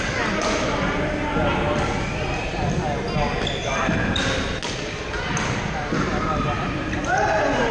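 Badminton play on a gym floor: scattered sharp racket strikes on shuttlecocks, with short squeaks of court shoes, over the chatter of players.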